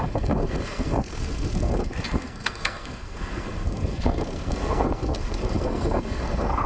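Bicycle being ridden hard over rough dirt and gravel, with a steady low rumble of tyres and wind buffeting the microphone, and many quick clicks and rattles from the bike jolting over bumps.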